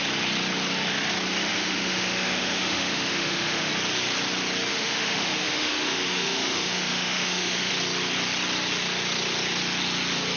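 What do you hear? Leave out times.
Small garden tractor engine running steadily under load while it drags a weight-transfer sled along a dirt pulling track.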